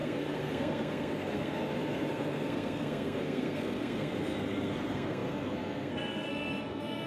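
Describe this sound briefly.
WAG-7 electric locomotive running with a loud, steady hum from its blowers as it creeps up to a goods wagon for coupling.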